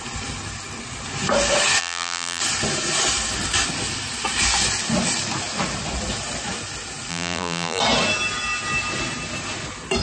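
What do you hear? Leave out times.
Wooden spoon stirring vegetables in a dark metal pot, knocking and scraping against the pot, over a light sizzle as the vegetables sauté in olive oil without water.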